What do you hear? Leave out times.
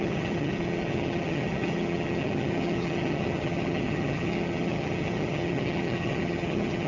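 Shindaiwa DGW280DM II diesel engine welder-generator running with a steady, even drone.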